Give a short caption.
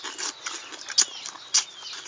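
Close-up eating sounds of people sucking and chewing frog meat off the bones: irregular wet smacks, clicks and slurps of lips and mouths. Birds chirp faintly behind.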